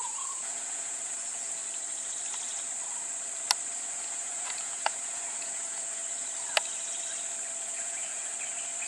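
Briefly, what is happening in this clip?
Steady high-pitched drone of insects with scattered short bird chirps.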